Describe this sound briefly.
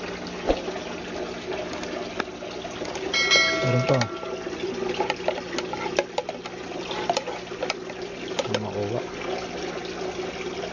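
Steady running, splashing water with a steady low hum, from aquarium filtration and aeration, with scattered small clicks.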